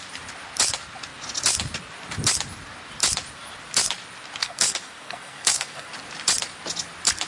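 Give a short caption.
Tokyo Marui MTR-16 gas blowback airsoft rifle firing single shots, each a sharp pop with the bolt cycling.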